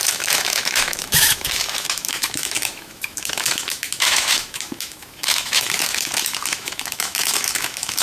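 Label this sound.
plastic wrapper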